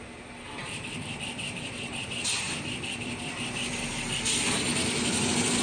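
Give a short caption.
Kitchen towel paper rewinding machine running with a steady hum and hiss.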